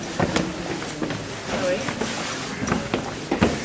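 Irregular footsteps and knocks of people walking down a stair, with faint voices murmuring in the background.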